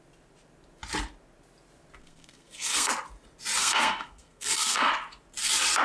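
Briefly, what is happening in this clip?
Kitchen knife slicing a Korean green onion (daepa) on a wooden cutting board.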